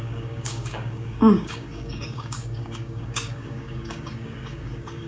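Close-up eating sounds of fingers being licked and dipped into a bowl of seafood boil sauce: scattered soft wet clicks and squishes over a steady low hum. About a second in there is a short voiced "mm" with falling pitch.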